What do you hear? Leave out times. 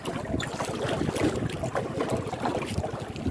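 Wind buffeting the microphone over water slapping against the hull of a small outrigger boat at sea, with a few short knocks.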